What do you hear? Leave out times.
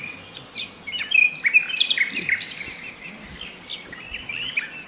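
Forest birds calling: a mix of chirps, trills and whistled notes from several birds.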